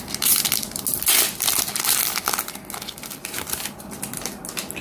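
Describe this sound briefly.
A plastic trading-card booster pack wrapper crinkled and torn open by hand.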